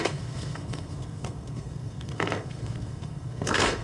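A deck of tarot cards being shuffled by hand: three short bursts of cards slapping and rustling together, near the start, about two and a half seconds in and just before the end, with faint card ticks between.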